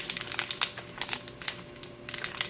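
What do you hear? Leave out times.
Small clear plastic bag crinkling faintly as fingers turn and squeeze it.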